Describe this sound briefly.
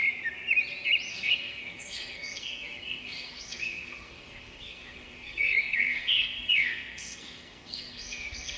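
Small birds singing and calling.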